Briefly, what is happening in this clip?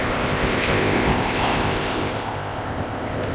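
Ocean waves.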